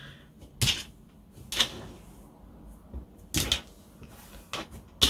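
Fluffy cloud slime made with instant snow being squeezed and pressed between the hands, giving a series of short, sharp pops and snaps, about one a second.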